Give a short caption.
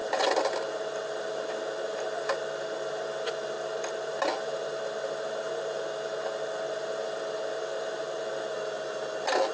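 Kitchen knife cutting raw potatoes on a plastic cutting board.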